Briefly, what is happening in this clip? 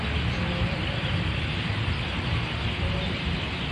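Outdoor night ambience: a steady low rumble and hiss, with a few faint short tones over it.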